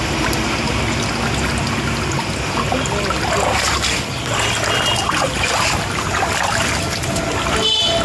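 Water sloshing and trickling as a person wades through shallow water with a wet cast net, with splashes in the middle. A brief high-pitched sound near the end.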